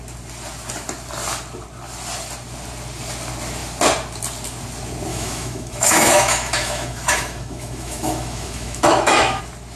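Metal medical instruments and supplies being handled and set down, irregular clinks and rustles, with louder clatters about three and a half, five and a half and eight and a half seconds in.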